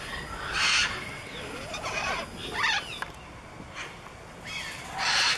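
Amazon parrots squawking and screeching in excitement. There are three loud, harsh screeches: one at the start, one about half a second in and one near the end, with shorter pitched calls that slide up and down in between.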